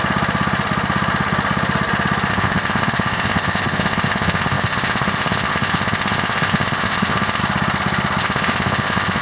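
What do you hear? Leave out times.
Tractor engine idling steadily, left running to warm up.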